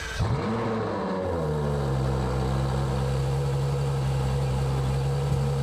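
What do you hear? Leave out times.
Ferrari F12 TDF's naturally aspirated V12 being started: a brief starter whine.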